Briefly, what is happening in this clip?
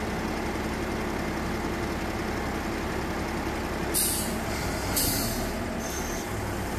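Volvo FE-320 truck's 7-litre six-cylinder diesel running.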